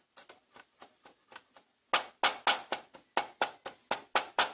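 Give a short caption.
Cleaver chopping on a wooden chopping board, mincing garlic and red chillies.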